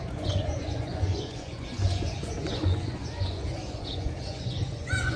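Small birds chirping: short high chirps about twice a second, with one louder whistled call about five seconds in.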